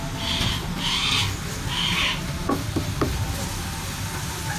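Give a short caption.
Plastic spatula stirring and scraping shredded carrot, onion and chopped green pepper around a nonstick frying pan.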